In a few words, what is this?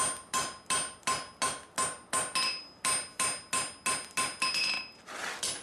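anvil hammering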